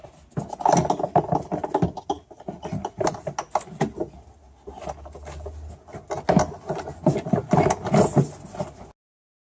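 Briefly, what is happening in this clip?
A car's plastic air-filter box and intake hose being handled and pushed back into place: an irregular run of plastic clicks, knocks and scrapes. After a short break the knocks give way to a steady low hum.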